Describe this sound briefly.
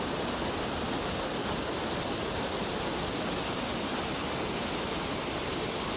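Bypass water released from a hydro dam gushing out of the dam face and crashing into the pool below: a loud, steady rush of water.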